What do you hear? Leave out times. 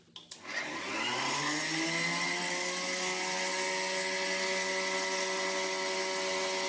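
Sujata electric mixer grinder with a steel jar dry-grinding rice.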